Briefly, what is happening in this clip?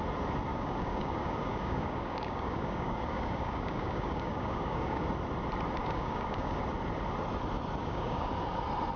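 Loud, steady wind rush buffeting the microphone of a camera on the handlebars of a road bike descending fast, mixed with road rumble from the tyres.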